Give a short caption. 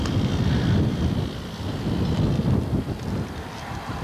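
Heavy rumbling wind and handling noise on a camcorder microphone as the camera moves close over a person on the ground.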